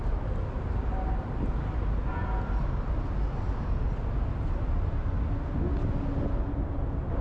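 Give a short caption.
Steady road traffic noise at a busy city intersection: a constant low rumble of passing cars and trucks.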